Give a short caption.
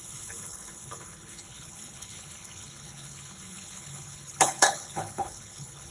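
Oil sizzling and bubbling steadily as a luchi deep-fries in a kadai. A few sharp clicks and knocks break in.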